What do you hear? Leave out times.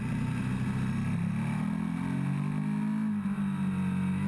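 KTM 1290 Super Duke GT's V-twin engine at track pace, heard from on board, its pitch climbing and falling again and again as the rider accelerates out of corners and rolls off into the next.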